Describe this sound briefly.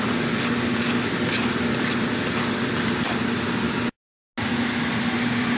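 Popcorn kernels sizzling in hot bubbling caramel in a pan while being stirred with a spatula, with many small crackling ticks, over a steady low hum.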